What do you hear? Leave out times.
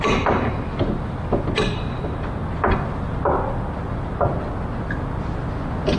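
A small hand clamp being fitted and tightened on a wooden rudder frame: about ten separate sharp clicks and knocks at irregular intervals.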